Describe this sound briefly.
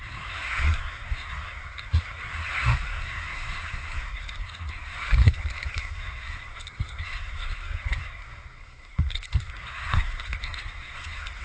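Downhill mountain bike ride heard from a helmet-mounted camera.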